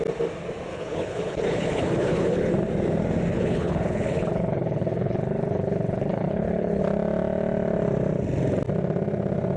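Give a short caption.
Motorcycle engine running while riding in traffic, its note rising and falling with the throttle.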